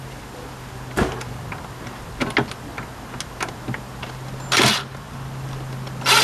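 Scattered clicks and knocks of a cordless impact driver and gloved hands on a marine sterndrive's metal gimbal housing as the bit is set into a trim-center screw, with one sharp knock about four and a half seconds in. Near the end the impact driver starts rattling on the screw. A steady low hum runs underneath.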